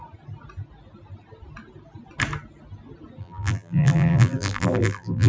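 Computer keyboard keys clicking as a terminal command is typed, with sharp separate clicks in the first half. A loud, voice-like sound takes over for about the last two seconds.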